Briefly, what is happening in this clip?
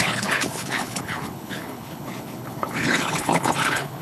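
A Blue Heeler and a German Shepherd playing tug-of-war.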